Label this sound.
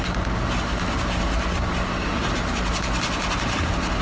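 paintbrush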